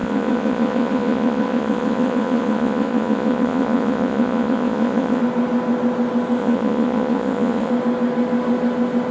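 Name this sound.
hum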